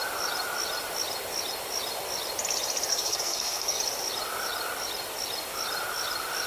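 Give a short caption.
Wild birds singing.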